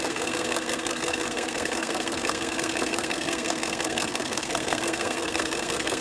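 Electric sewing machine running at a steady speed, its needle stitching through fabric and a paper foundation pattern with an even, rapid hum.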